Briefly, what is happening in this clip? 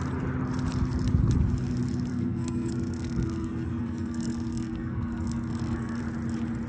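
Wind buffeting the phone's microphone, a dense low rumble, with a steady low hum running underneath and scattered light handling clicks.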